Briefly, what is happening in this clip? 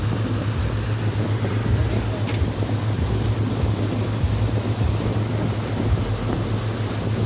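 A motor yacht's 1200 cc petrol engine running steadily under way, a constant low hum under the rush and splash of the wake along the hull.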